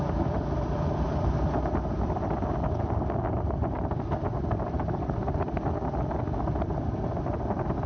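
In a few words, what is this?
vehicle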